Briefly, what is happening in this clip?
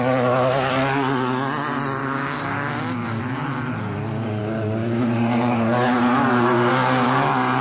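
Two Class 9 off-road race cars passing on a dirt track, their engines revving and wavering in pitch.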